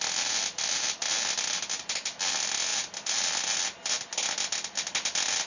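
110-volt wire-feed MIG welder with shielding gas laying a weld on steel box tubing: the arc gives a continuous crackling hiss, broken by short gaps several times.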